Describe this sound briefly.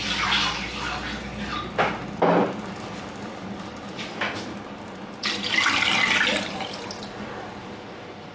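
Water swished round a vessel to rinse out the leftover masala, with a few sharp knocks of the vessel.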